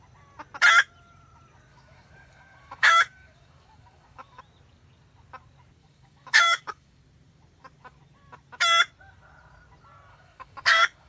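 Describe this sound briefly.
Red junglefowl hen cackling to call a rooster.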